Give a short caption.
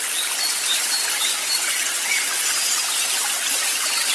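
Steady rush of flowing water, like a stream, with short bird chirps scattered throughout.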